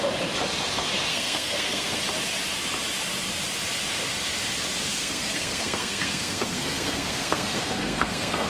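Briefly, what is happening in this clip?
Steam locomotive and its coaches running slowly past, with a steady hiss of steam and occasional clicks of wheels over rail joints.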